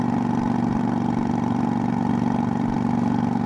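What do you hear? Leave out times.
Kawasaki V-twin cruiser motorcycle engine accelerating through the gears.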